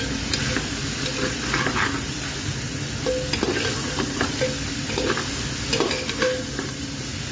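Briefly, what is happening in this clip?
Perforated metal skimmer scraping and clinking against a metal pot as mutton pieces are stirred, in repeated strokes.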